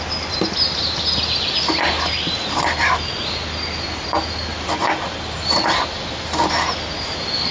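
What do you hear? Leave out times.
Kitchen knife cutting through a tomato onto a plastic cutting board.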